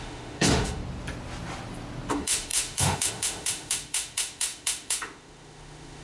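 A stovetop kettle set down on a gas hob's grate with a single knock, then the burner's spark igniter clicking about a dozen times, about four a second, until it stops.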